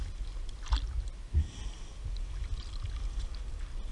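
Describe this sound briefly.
Water splashing and lapping at the side of a fishing kayak as a small thornback ray is lifted and unhooked at the surface, with scattered knocks and clicks from handling, over a steady low rumble.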